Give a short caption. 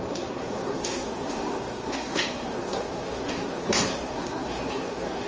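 Blue painter's tape being pulled off its roll and pressed onto a wooden board.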